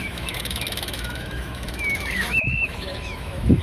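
Steady faint outdoor background noise, with a single short bird call a little past halfway through.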